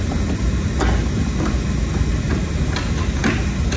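A few separate light clicks and knocks from someone walking up to and handling a wheeled plywood exhibit cabinet, over a steady low hum.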